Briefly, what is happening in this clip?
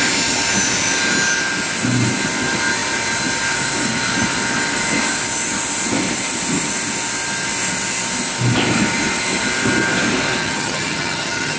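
Multi-blade circular rip saw machines running steadily as pine logs are fed through them.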